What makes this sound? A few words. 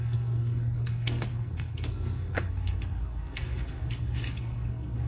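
footsteps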